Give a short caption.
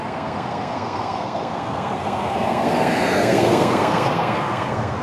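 Jet airliner engine roar from the runway, mixed with the rush of vehicles passing on the road in front.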